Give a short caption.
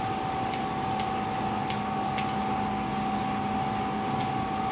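Steady hum of laboratory ventilation or equipment with a constant tone. Over it come about half a dozen light metallic clicks as a brass hydrogen regulator's nut is turned by hand onto a gas cylinder valve.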